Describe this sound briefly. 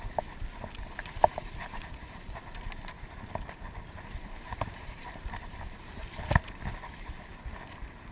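Norco Sasquatch fat bike ridden over a leafy, muddy woodland trail: a steady rolling noise.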